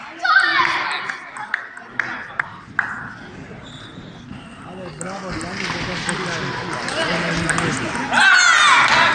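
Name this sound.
table tennis ball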